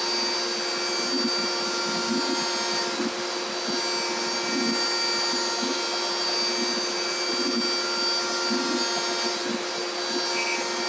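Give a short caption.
CAMaster Stinger I CNC router cutting plastic with a 3/8-inch end mill while its dust collector runs: a steady whine and rush of air.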